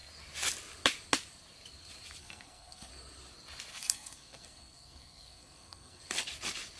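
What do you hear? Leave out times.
A knife cutting into a ripe jackfruit: scattered cuts and knocks on the knobbly rind.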